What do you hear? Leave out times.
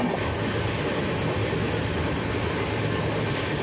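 Indian Railways passenger train running along the track, heard from inside the coach: a loud, steady running noise of wheels and coach.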